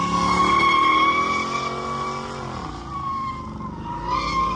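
A car's tyres squealing steadily as it spins and slides, over its engine running at high revs. The revs drop away about two seconds in while the squeal carries on, wavering.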